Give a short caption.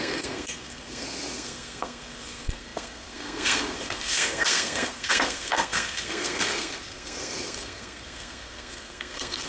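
Thin copper jaw cover and steel pliers being handled and worked by hand.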